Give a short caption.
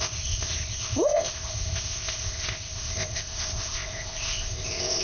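Outdoor background with a low rumble and a thin steady high tone.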